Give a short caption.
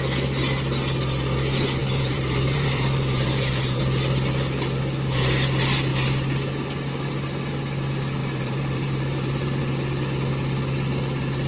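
Diesel machinery running with a steady low hum, the nearest being a crawler excavator working concrete railway sleepers.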